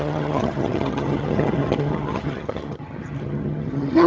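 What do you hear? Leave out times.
Rally car engines at full throttle.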